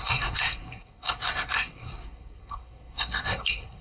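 A knife chopping fresh green herbs on a wooden cutting board: three short runs of quick, crisp cuts, a few strokes each, with brief pauses between.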